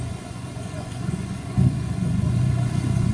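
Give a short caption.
Off-road competition 4x4's engine revving up and down in repeated bursts as the truck crawls over creek-bed boulders.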